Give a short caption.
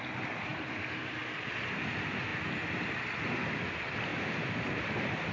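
Floodwater pouring over a concrete weir crest and rushing down the spillway as white water.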